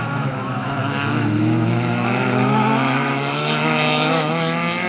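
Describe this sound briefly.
Engines of several 1.6-litre class race cars revving hard as they accelerate, their pitch climbing through each gear.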